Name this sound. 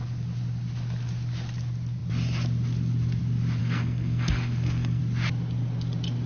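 wire connector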